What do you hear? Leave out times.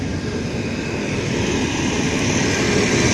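TCDD DE33000 diesel-electric locomotive approaching and slowing at a level crossing, its diesel engine drone growing steadily louder.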